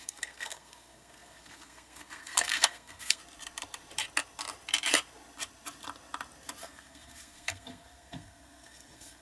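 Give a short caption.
Hands handling a small diecast toy car, its plastic boat and roof rack, and a cardboard box on a cutting mat: scattered light clicks, taps and rustles.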